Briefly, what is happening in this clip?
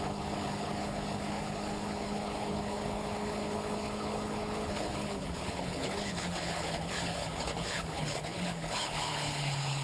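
Ginetta Junior race car's engine heard from inside the cockpit under hard driving.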